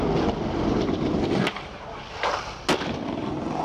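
Skateboard wheels rolling over a stone plaza, with a sharp clack about one and a half seconds in and a louder board impact about three seconds in.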